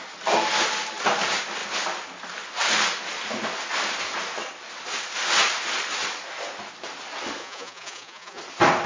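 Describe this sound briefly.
Plastic bag wrapping and packing foam rustling and crinkling while a boxed welder is unwrapped by hand.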